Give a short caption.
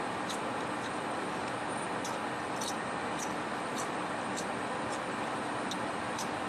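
Steady roadside vehicle noise, engines idling and traffic, with a faint hum and a scattering of small sharp clicks.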